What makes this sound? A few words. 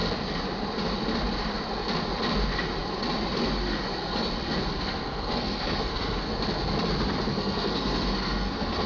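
freight train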